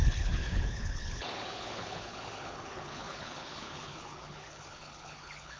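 Wind rumbling on the microphone over a large spinning reel being cranked in, with a steady high whine. About one and a half seconds in it cuts suddenly to a much quieter retrieve, the reel now with its shielded bearings cleaned and regreased.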